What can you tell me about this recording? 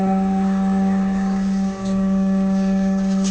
Sound effects > Objects / House appliances
Roca Toilet flush vibrating at the end
Roca Vibrating flush filling (recorded 2022)